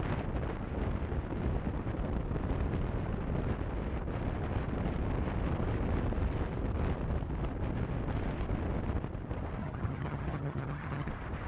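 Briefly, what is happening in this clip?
Steady wind rush over the microphone of a motorcycle riding at highway speed, with the bike's engine and tyre noise under it as a continuous heavy rumble.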